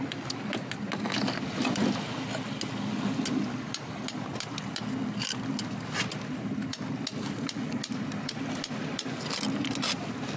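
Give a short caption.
A hammer tapping a small steel chisel into rock.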